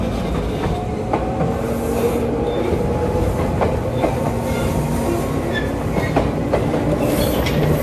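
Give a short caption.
Ex-Keio commuter train car (built 1964) pulling away and gathering speed.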